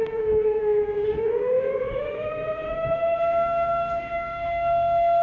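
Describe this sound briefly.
Civil defense siren wailing.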